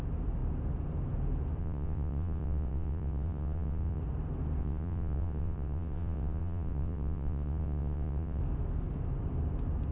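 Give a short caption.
Steady low rumble of road and engine noise inside a moving car, with faint scattered ticks.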